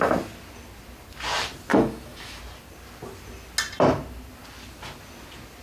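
Dishes and utensils knocking on a wooden kitchen table, three sharp knocks about two seconds apart with a short ring after each, the last the loudest. A soft rustle comes between the first two.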